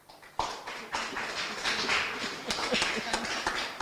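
A small audience applauding, the clapping starting about half a second in and continuing steadily.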